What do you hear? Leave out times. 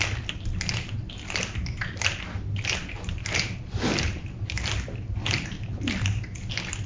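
Many people snapping their fingers out of step, a scattered patter of sharp clicks imitating raindrops.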